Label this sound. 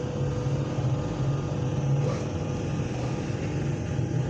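electric train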